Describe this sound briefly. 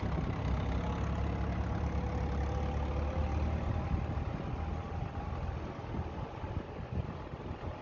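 A red International tractor's diesel engine running as the tractor drives past close by. It fades gradually as the tractor moves off, and a car follows more quietly.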